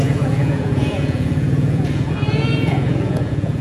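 A performer's voice on stage, rising into a raised, drawn-out call a little past halfway, over a steady low hum.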